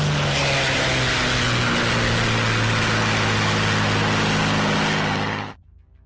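A Spitfire's piston engine running loud in a low flypast, its pitch sagging slightly as it goes by. The sound cuts off abruptly near the end.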